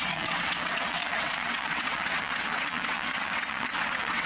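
Audience applauding: dense, steady clapping that breaks out at once and holds at an even level throughout.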